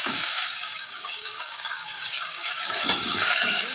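Diced raw chicken breast sizzling as it is tipped into hot oil in a steel saucepan, with a spatula stirring and scraping the pieces about three seconds in.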